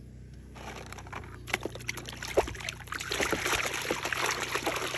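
A hand swishing and scrubbing a plastic toy vehicle in a basin of muddy water. The sloshing and splashing starts about two seconds in and grows busier, with a few small knocks.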